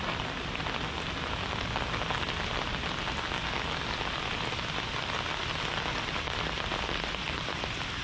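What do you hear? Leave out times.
Steady heavy rain falling and splashing: an even hiss with a deep rumble underneath.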